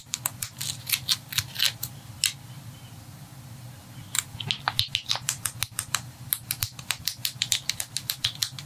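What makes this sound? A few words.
building bricks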